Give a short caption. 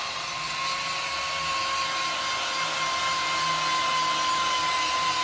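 Angle grinder with an abrasive disc running against the steel cylinder of a hydraulic jack: a steady motor whine over the rasp of the disc on metal.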